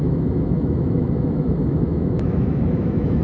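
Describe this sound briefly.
Steady low rumble of jet engines and rushing air inside the cabin of an Airbus A320-family airliner in flight.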